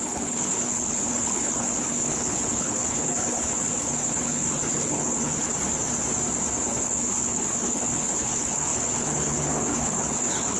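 Crickets chirping continuously in a steady high-pitched trill, over a low steady hum that grows slightly louder about nine and a half seconds in.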